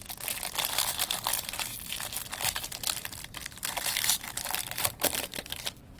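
Wrapper of a Topps baseball card jumbo pack crinkling and tearing as it is opened by hand: a dense run of crackles that thins out near the end.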